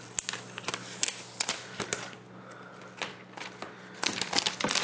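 Clear protective plastic film being peeled off the back of a tablet and handled, crinkling and crackling in scattered sharp snaps that come thicker near the end.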